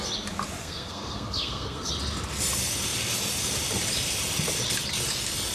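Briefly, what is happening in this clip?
Aerosol chain lubricant hissing from a spray can onto a motorcycle drive chain.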